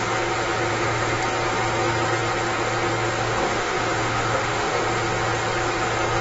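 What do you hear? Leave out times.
Steady low hum with a faint even hiss: room tone, with no starts, stops or knocks.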